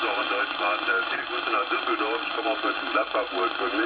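A distant station's voice received over a CB radio on upper sideband. It sounds thin and band-limited, with a steady hiss of band noise underneath.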